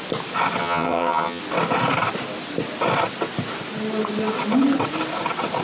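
Pencil scratching on paper in short, light drawing strokes, with a few sharp little taps.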